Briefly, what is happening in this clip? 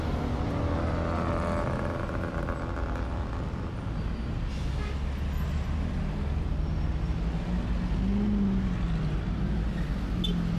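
Busy city road traffic passing close by, with car, bus and motorbike engines running in a steady low rumble.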